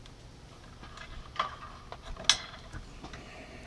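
A few faint clicks and light taps of small tools and parts being handled on a workbench, the sharpest about two and a half seconds in.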